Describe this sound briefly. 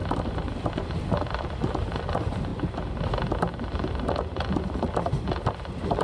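Train interior noise from a diesel railcar running along the line: a steady low rumble with a dense, irregular patter of clicks and rattles from the wheels on the rails.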